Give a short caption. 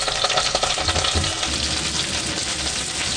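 Chicken and eggplant pieces sizzling and crackling in hot oil in a nonstick pot while they are turned and stirred.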